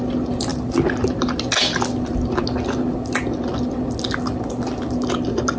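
Close-up chewing of tender boiled pork hock: soft wet mouth noises and small lip-smacking clicks, with a sharper smack about one and a half seconds in.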